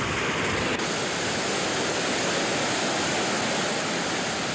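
Steady, even rushing of hurricane storm noise, wind and water, which cuts off suddenly near the end.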